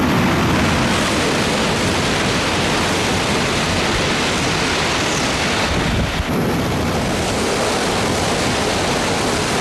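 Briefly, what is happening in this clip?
Shinkansen bullet trains passing through a station at high speed without stopping, one of them a coupled E5 and E6 set: a loud, steady rush of air and rolling noise.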